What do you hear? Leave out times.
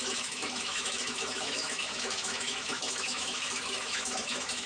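Steady rushing of running water, even throughout, with a faint low hum beneath it.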